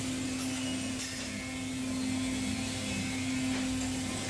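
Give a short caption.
Steady drone of running factory machinery: a constant hum with one held low tone, and a few faint knocks.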